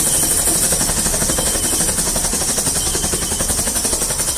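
Ground fountain firework burning, hissing steadily as it sprays sparks and slowly fading a little.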